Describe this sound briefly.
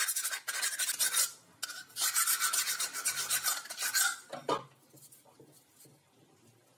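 A hand file rasping back and forth on a small block, in runs of strokes broken by short pauses.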